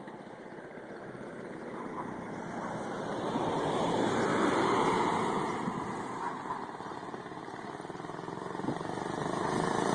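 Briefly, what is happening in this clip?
Small single-cylinder four-stroke engine, a 6 hp Honda clone, running on a motorized tricycle as it rides past.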